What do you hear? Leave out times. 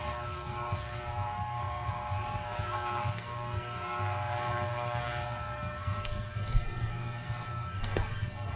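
Corded electric dog clippers running steadily with a buzzing hum while trimming a miniature schnauzer's head around the ears.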